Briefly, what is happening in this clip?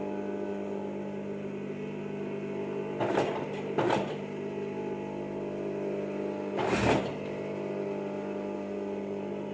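Electric sewing machine running with a steady motor hum while stitching silver cord trim onto fabric, broken by about a dozen short, louder bursts.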